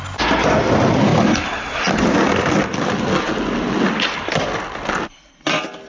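Skateboard wheels rolling over rough asphalt, a steady gritty rumble with two sharp clacks from the board. The rolling cuts off suddenly about five seconds in.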